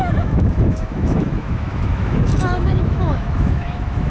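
Wind rumbling on the camera microphone, with faint voices of people talking.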